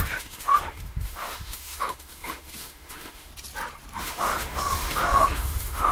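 Dogs at play, giving a series of short, whining yelps that come more often in the second half. A low rumble of wind or handling noise sits under the start.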